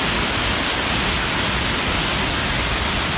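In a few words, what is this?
waterfall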